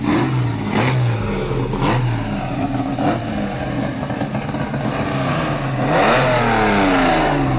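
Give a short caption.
Chevrolet Opala's naturally aspirated 4.1-litre straight-six drag engine revved again and again in rising and falling blips.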